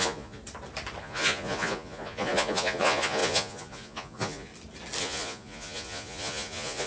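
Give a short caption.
Clear plastic packaging crinkling and rustling in irregular bursts as a bundle of twine is unwrapped by hand.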